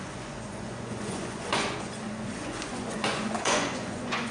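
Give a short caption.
Handling noise as a laptop is brought up onto a desk and opened: about five sharp knocks and clatters.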